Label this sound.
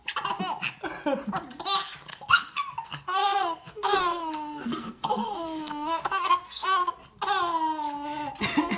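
baby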